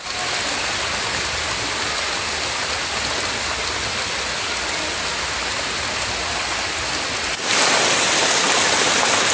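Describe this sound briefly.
Heavy rain pouring onto palm fronds and thick leafy trees, a steady hiss.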